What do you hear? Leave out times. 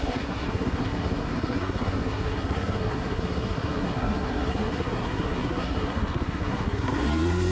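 Kawasaki KLX230R's single-cylinder four-stroke engine running as the bike is ridden.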